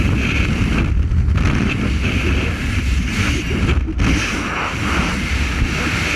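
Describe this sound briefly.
Twin Otter jump plane's turboprop engines droning with the rush of air through the open door, heard from inside the cabin.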